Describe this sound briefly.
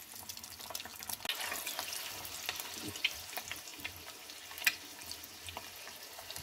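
Peeled hard-boiled eggs frying in oil in a nonstick pot: faint sizzling and crackling.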